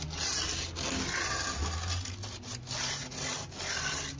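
Hand concrete edger scraping along the edge of a freshly cast concrete countertop, a gritty rubbing in repeated strokes with short breaks, as the edge is shaped in concrete that has set for about two hours and no longer slumps.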